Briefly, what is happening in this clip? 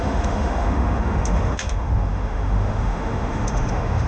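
Steady low rumble of city street traffic.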